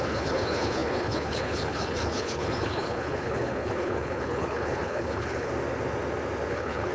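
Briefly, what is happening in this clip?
Loram rail grinder train at work: a steady, loud machinery noise of its engines and grinding equipment.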